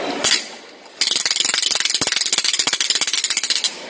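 Hand-spun wooden ratchet rattle: one click, a short pause, then a fast run of clacks for nearly three seconds as it is swung round.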